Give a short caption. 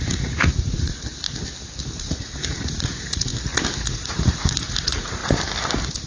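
Wood campfire crackling faintly, with scattered sharp snaps and pops from the burning logs and embers.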